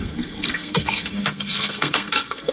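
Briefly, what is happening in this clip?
Spoons and forks clinking and scraping against plates as people eat, in many short irregular clicks.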